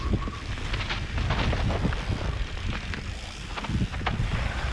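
Mountain bike descending a dirt singletrack: wind rushing over the helmet camera's microphone and tyres rolling on the dirt, with frequent short knocks and rattles from the bike over bumps.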